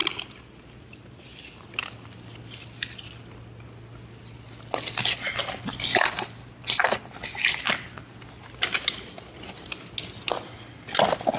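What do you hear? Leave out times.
Irregular crunching and rustling of dry grass, reeds and litter being handled by hand.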